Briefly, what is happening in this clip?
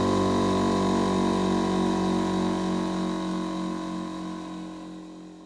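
Bench grinder running with a steady motor hum while an end mill's end cutting edges are ground on its wheel.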